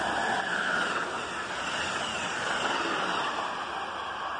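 Amtrak electric passenger train passing through the station at speed: a steady rush of wheels on rail and air, easing a little in the last second or so as it goes away.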